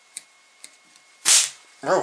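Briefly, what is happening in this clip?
A few faint clicks.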